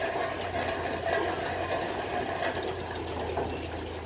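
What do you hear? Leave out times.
Steam traction engines running past in a parade, a steady mechanical sound of their engines and running gear.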